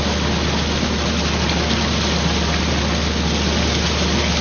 the sounds of the machinery next to the building where are cleaned the ash waters running from the chemopetrol factory Zaluží